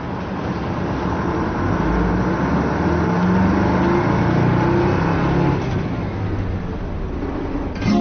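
Bus engine and road noise heard from inside the cabin, swelling over the first few seconds as the bus pulls away and then running steadily. Near the end an acoustic guitar strum comes in.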